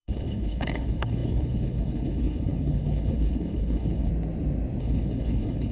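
Car driving on a paved road, heard from inside the cabin: a steady low engine and road rumble that cuts in suddenly just after the start, with two light clicks about half a second in.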